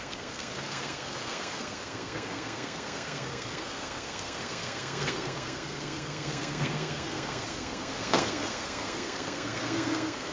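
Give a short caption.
Twin outboard engines of a Fountain 31 center-console boat running through rough inlet waves, their hum shifting in pitch over a steady hiss of spray and surf, with a few sharp slaps as the hull hits waves.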